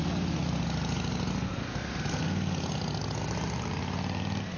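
Motorcycle engines running at low revs as the bikes move off, easing off about two seconds in and picking up again.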